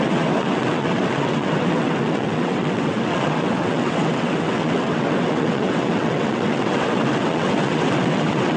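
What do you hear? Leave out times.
Atlantic surf breaking and washing over a rocky shore: a steady rush of water that rises and falls gently in loudness as the sets come in.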